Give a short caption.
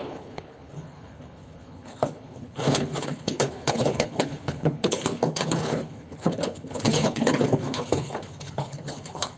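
Metal clattering and scraping in several bursts as a Hyundai Accent's cable-type power window regulator is worked out of the door, its rail and cables knocking against the door's sheet-metal inner panel.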